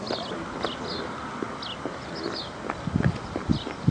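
Footfalls of a group of footballers jogging together on grass, an irregular patter of steps with a few heavier thuds near the end. Birds chirp repeatedly in short falling notes.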